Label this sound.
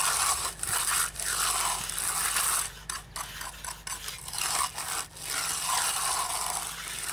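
concrete edger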